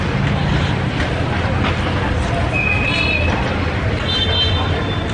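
Street traffic: a steady low engine rumble, with a few short horn toots around the middle.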